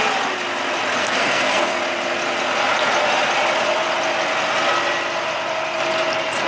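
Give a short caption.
A bucket truck running with its PTO engaged, its hydraulic system giving off a steady whine over the engine.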